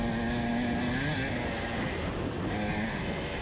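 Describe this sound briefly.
Enduro dirt bike engine running under constantly changing throttle, its pitch rising and dipping with short blips of revs.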